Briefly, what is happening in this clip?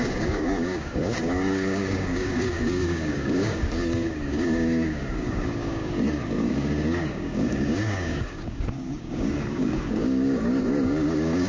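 Yamaha 250 two-stroke dirt bike engine, heard from on the bike, revving up and down again and again as the rider works the throttle.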